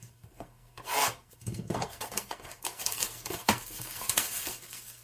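Trading cards and a cardboard card box being handled by hand: a run of rustling and sliding with small taps, loudest about one and a half seconds in.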